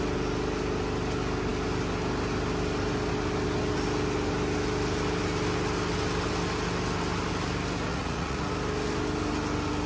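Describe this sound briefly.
MacNeil/PECO mini-tunnel car wash equipment running: rotating wraparound brushes scrubbing a vehicle under water spray, over a steady low hum from the wash's motors and pumps.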